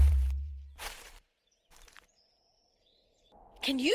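A deep drum beat at the start, the last of a steady beat, rings and fades over about a second. A brief soft rustle follows about a second in, then near silence.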